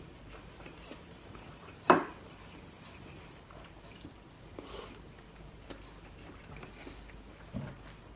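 Eating by hand from a plate: quiet handling and mouth sounds, with one sharp knock about two seconds in and a couple of softer ones later.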